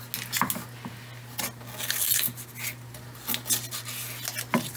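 A knife cutting through a paper-wrapped stick of butter on a wooden cutting board: scattered short taps and scrapes of the blade against the board and the wrapper, the strongest about two seconds in.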